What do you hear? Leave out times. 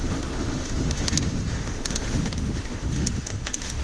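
Mountain bike rolling fast down a dirt singletrack: wind buffeting the microphone over tyre rumble.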